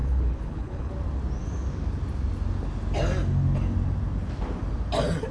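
Triumph Tiger parallel-twin engine on straight pipes idling with a steady low rumble that eases about half a second in. Two short harsh bursts stand out, about three and five seconds in.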